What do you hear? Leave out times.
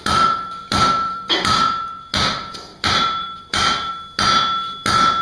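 Blacksmith's hand hammer striking glowing hot steel on an anvil.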